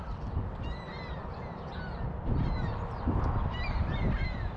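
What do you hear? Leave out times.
Many birds chirping and calling over one another, over a steady low rumble.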